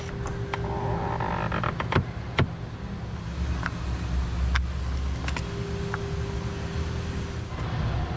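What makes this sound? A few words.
socket wrench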